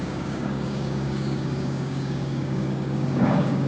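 The trailer's refrigeration unit's Yanmar diesel engine running at a steady speed, a constant drone with a low hum. A short burst of noise comes about three and a half seconds in.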